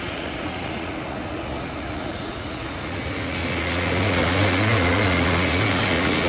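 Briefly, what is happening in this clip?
Steady machinery hum with a high, even whine from power equipment running beside a parked Boeing C-17A Globemaster III whose engines are shut down.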